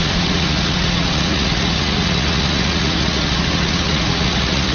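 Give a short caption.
P-51 Mustang's liquid-cooled V-12 piston engine running steadily in level flight, heard loud from inside the cockpit, with no change in pitch or level.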